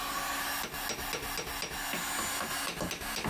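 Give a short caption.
Electric heat gun blowing steadily on a rusted, seized track rod end to expand the steel so it can be knocked free, with a scatter of light clicks and taps over it.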